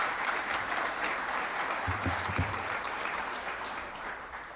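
Audience applauding, many hands clapping at once, fading toward the end, with a few low thuds about one and a half seconds in.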